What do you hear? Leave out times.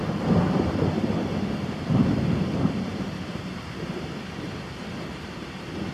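Rolling thunder rumbling in long swells over the hiss of steady rain.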